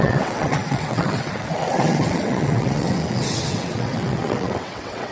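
Hiroshima Electric Railway streetcars running on the street track, a steady low rumble of wheels and motors, with a brief hiss about three and a half seconds in and the rumble easing near the end. The sound is sped up to double speed.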